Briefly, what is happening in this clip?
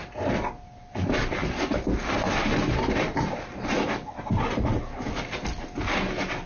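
Two Labrador retrievers play-wrestling on carpet: scuffling, mouthing and dog breathing noises in irregular bursts.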